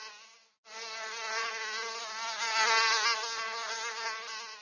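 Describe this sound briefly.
Mosquito wingbeat whine, a high buzzing tone with a slightly wavering pitch.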